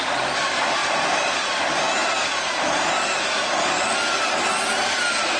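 Tatra 813 8x8 truck's diesel engine working under load over rough ground, the revs rising and falling again and again with a high whine that follows them.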